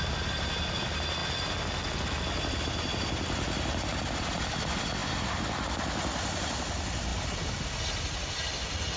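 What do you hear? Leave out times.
Boeing CH-47 Chinook tandem-rotor helicopter flying low past.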